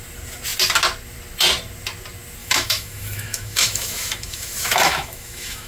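A series of sharp, separate clicks and taps of small hard objects, about six at uneven spacing of roughly a second, the loudest about one and a half seconds in.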